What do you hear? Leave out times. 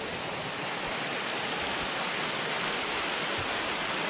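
Small waterfall spilling over mossy rock: a steady rush of falling water.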